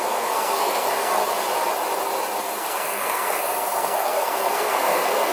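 Lionel Standard Gauge electric toy train running on three-rail metal track, a steady running noise that carries on after the train has passed out of view.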